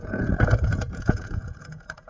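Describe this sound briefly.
Underwater recording of a 4-inch gold suction dredge at work: a steady drone from its engine and pump carried through the water.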